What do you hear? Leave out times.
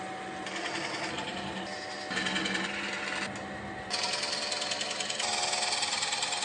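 Wood lathe running with a steady hum while a gouge cuts into a spinning oak bowl blank, the sound switching abruptly several times between passes.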